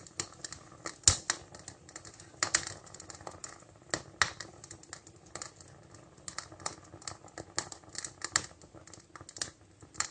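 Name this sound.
steam engine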